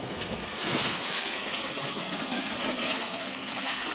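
Thick silt-laden slurry gushing from the end of a pump's discharge pipe into a metal bucket held at the outlet: a steady rushing noise that gets louder about a second in.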